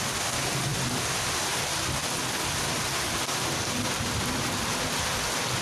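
Rain falling steadily on wet pavement and trees during a storm with small hail, with a few faint ticks.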